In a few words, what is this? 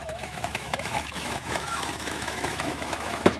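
skateboard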